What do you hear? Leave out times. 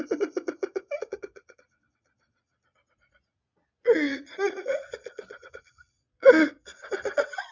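A man laughing hard.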